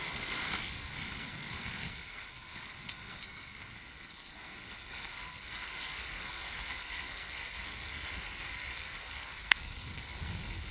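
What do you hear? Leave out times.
Choppy water splashing and rushing against a kitesurfer's board right at the microphone, with wind buffeting it. Several sharp splashes or knocks break through.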